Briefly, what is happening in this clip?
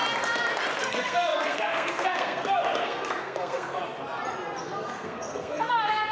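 A basketball game in a gym: a ball dribbled and bouncing on the hardwood floor, under near-constant calling and shouting from players and spectators, echoing in the large hall.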